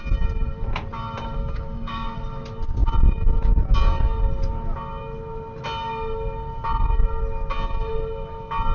Church Bells at Zlarin, Croatia - (788 UNI) Church Bells at Sunday
Sunday early morning (6:30 am) bells recorded from a boat, thus the crackling sound, wind, and voices.
Recorded with UNI mics of Tascam DR 100 Mk3.